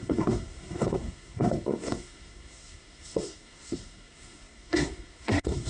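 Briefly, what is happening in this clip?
Hand brush sweeping snow off the top of a domed clay oven in short, irregular strokes, each a brief swish or crunch.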